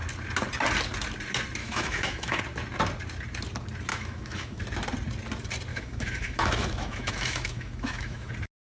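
Vertical window blind slats clattering and knocking against each other as a small pet pushes through and tugs at them: a run of light irregular clicks, stopping abruptly near the end.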